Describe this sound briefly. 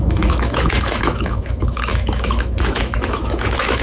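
Close-up eating sounds: a gummy fruit snack being chewed with wet mouth clicks, mixed with the crinkle of its plastic pouch being handled.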